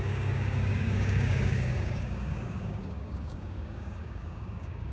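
A car driving past on the street, its sound swelling to a peak about one and a half seconds in and then fading away.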